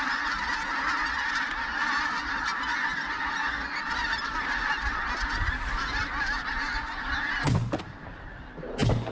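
A large skein of pink-footed geese calling overhead in a dense, continuous chorus of honks. Near the end, two shotgun shots about a second and a half apart are the loudest sounds, and the calling mostly stops after them.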